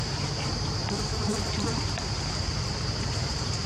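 A steady, high-pitched insect drone, with a few faint clicks near the middle.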